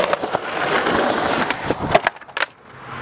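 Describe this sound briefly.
Skateboard wheels rolling on concrete, with sharp clacks of the board popping and landing scattered throughout. The rolling breaks off and starts again several times.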